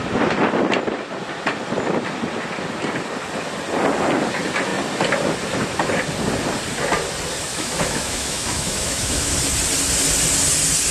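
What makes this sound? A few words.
steam locomotive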